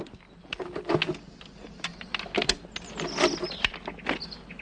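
Hand tools at work on a metre-gauge railway track: steel bars and rail tongs knocking and scraping against the rails and the ballast stones. The knocks come as a string of irregular, sharp clinks and thuds.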